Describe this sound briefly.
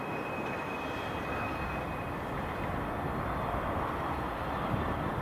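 Steady rumble of freight rolling stock in a busy rail yard.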